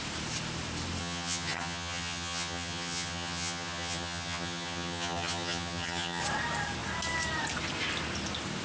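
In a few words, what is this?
knife cutting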